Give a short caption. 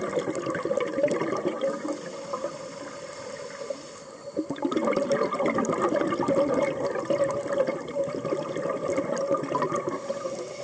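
Underwater scuba sound: divers' exhaled bubbles from their regulators gurgling and rushing past the camera.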